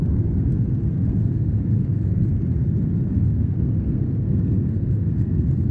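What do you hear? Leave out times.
Cabin noise of a Boeing 737-800's CFM56-7B jet engines heard from a seat over the wing, a deep steady rumble.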